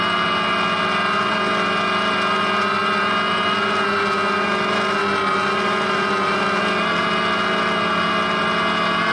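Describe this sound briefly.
DJI Phantom quadcopter's electric motors and propellers whining steadily, heard close up from the camera carried on the drone. The pitch drifts slightly up and down as the motors change speed in flight.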